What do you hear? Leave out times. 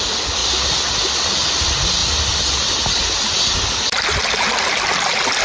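Shallow stream running over rocks, a steady rush of water.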